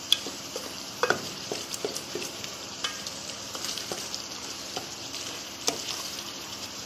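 Wooden spoon stirring chicken in a thick onion-tomato masala in a metal pot on the stove, the masala sizzling steadily as yogurt is mixed in, with irregular knocks and scrapes of the spoon against the pot.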